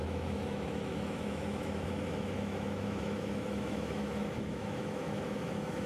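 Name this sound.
tractor engine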